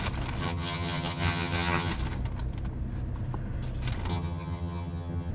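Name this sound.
paper bag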